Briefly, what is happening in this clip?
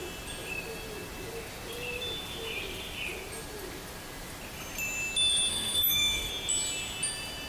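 Wind chimes ringing.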